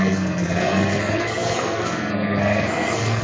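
Off-road 4x4's engine running hard under load, pushing through deep snow, heard from inside the cab; the low engine note swells and eases.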